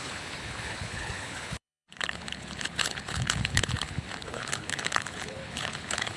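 A steady background hiss, then a brief dropout. After it, a plastic packet crinkles and crackles in the hand as dry powder is poured from it into a plastic bowl.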